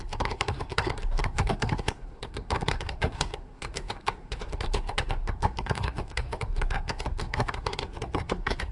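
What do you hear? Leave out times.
Continuous typing on a Vortex Cypher US1 mechanical keyboard with Cherry MX Silent Red switches: a dense run of keystrokes.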